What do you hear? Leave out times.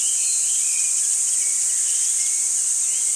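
Outdoor night ambience.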